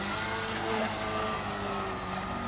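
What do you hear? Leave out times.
Electric motor and propeller of a small foam delta-wing RC plane buzzing in flight, its pitch stepping up and down with the throttle.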